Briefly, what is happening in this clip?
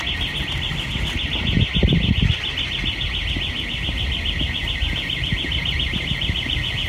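An alarm ringing continuously: one steady, high, fast-fluttering ring that does not change, over a low rumble.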